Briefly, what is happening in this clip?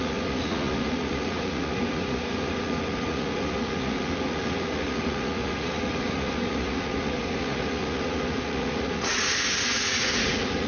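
Omax 60120 CNC waterjet running: a steady mechanical hum with several held tones under a hiss.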